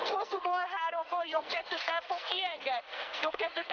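A rally co-driver's voice reading pace notes in Hungarian, rapid and unbroken, with short bursts of noise at the start and about three seconds in.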